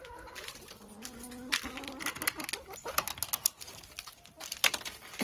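Backyard hens clucking, with the clicks and knocks of the coop run's metal latch and wooden door being worked open, mostly from about one and a half seconds in.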